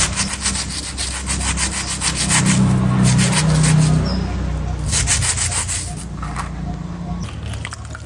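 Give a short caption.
A brass-wire scratch brush scrubbing a gold chain bracelet on a wet, soapy wooden board.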